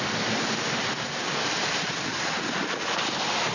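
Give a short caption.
A steady, even rushing noise.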